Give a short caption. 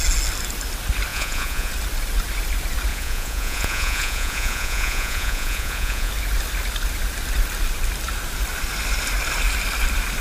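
Wind rumbling on the microphone, with small waves lapping and hissing against a rocky shore that swell and ease a few times.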